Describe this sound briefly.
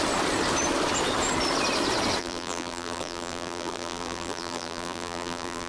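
Steady running water of a stream.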